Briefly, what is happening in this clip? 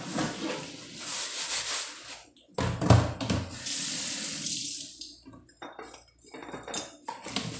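Hand-washing dishes at a stainless steel kitchen sink: tap water runs in short spurts.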